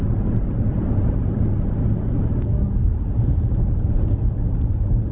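Steady low rumble of a car driving, road and engine noise heard from inside the car, with a couple of faint ticks.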